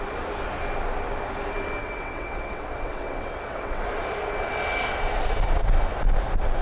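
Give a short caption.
Jet airliner's engines running close by.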